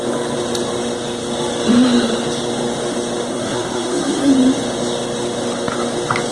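Steady electrical hum, with two short low murmurs about two and four and a half seconds in, and a few faint clicks near the end.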